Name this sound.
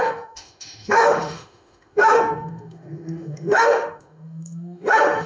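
dog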